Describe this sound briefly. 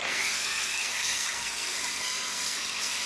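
Drill spinning a flap disc, grinding the plasma-cut marks off the edge of a metal spoke.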